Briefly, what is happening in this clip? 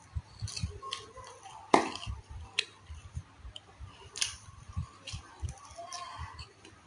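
Eating instant noodles: a metal fork and spoon clicking and scraping against a plastic tray, with chewing and slurping of the noodles.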